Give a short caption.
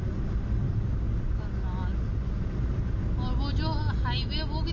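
Steady low rumble of engine and tyre noise heard inside a car cruising on a highway, with brief snatches of quiet talk.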